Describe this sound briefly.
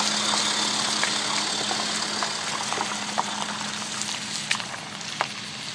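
The BMW X6 M50d's triple-turbo straight-six diesel running steadily as the SUV drives by on a gravel and dirt track, its tyres crunching over loose stones.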